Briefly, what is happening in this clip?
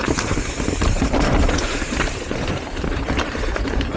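Mountain bike rolling fast down a dirt and rock trail: tyres crunching over the ground.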